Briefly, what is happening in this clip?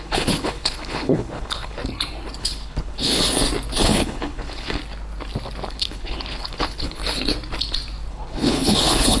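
Close-miked slurping and chewing of wide flat noodles in sauce.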